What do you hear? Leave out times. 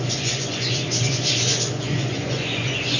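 Birds chirping in the background.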